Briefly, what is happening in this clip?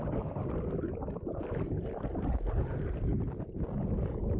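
Churning sea water and bubbles heard underwater through a GoPro in its housing: a loud, muffled rumble with little treble.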